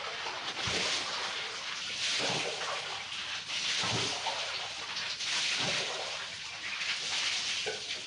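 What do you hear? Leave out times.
Gritty potting soil mix poured from a scoop into a small cement bonsai pot, in several swells of trickling grit.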